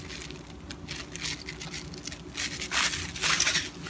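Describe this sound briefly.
Thin plastic bag crinkling and rustling in the hands in short, irregular bursts as it is turned over.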